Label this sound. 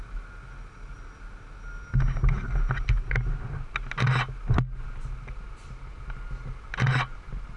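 truck engine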